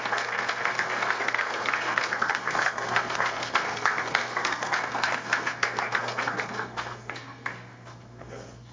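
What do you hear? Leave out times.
Audience applauding.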